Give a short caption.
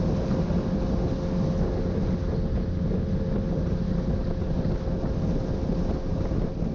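Tiller-steered outboard motor running steadily at speed, with wind buffeting the microphone and water rushing past the hull.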